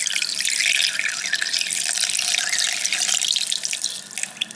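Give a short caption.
Brewed black tea poured from a glass jug through a metal mesh strainer into a glass bowl of orange slices.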